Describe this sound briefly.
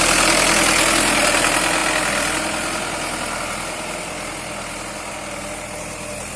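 Tractor diesel engine running steadily while pulling a tined cultivator through the soil.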